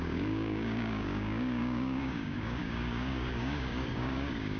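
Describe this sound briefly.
Kawasaki motocross bike's engine, heard close up from the bike itself, revving up and down over and over as the rider accelerates, shifts and rolls off through the turns of a dirt track.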